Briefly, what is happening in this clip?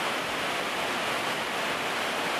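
Heavy rain falling steadily: a dense, even hiss that does not let up.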